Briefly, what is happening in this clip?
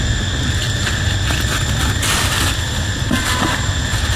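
Steady, high-pitched insect drone, with scattered clicks, crackles and rustles of monkeys scuffling in dry leaf litter.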